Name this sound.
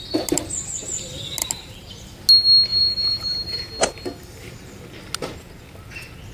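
spoon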